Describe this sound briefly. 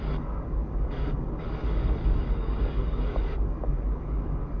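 Car interior and road noise heard through a dashcam microphone while driving slowly on a rough village road: a steady low rumble.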